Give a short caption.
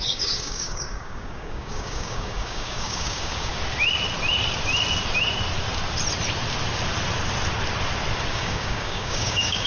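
Small birds singing in short, repeated chirping phrases over the steady rush of water flowing in a shallow stone channel.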